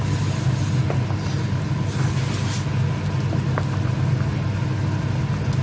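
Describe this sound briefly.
A steady low hum runs throughout. Over it come a few faint clicks and two brief swishes as a wooden spoon stirs and lifts soup in a steel pot.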